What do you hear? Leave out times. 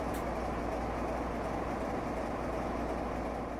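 BRCW Class 33 diesel locomotive's Sulzer eight-cylinder engine idling steadily while the locomotive stands.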